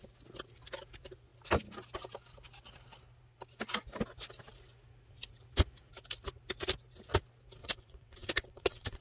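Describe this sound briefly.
Small carving knife whittling a softwood fan bird cut from a 2x4: irregular sharp clicks and short scraping cuts as chips come off the wood. A steady low hum runs underneath.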